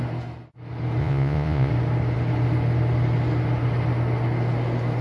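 A steady low mechanical hum over a hiss, with a brief dropout under a second in.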